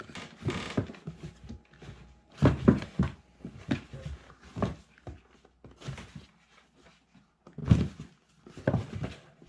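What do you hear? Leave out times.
Kittens scuffling on and inside a cardboard box: irregular thumps, knocks and scratching of paws against the cardboard, with a few louder thuds.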